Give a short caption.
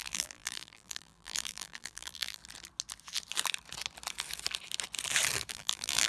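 Foil booster-pack wrapper being torn open and crinkled by hand.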